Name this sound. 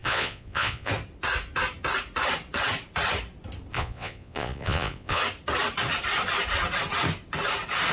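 file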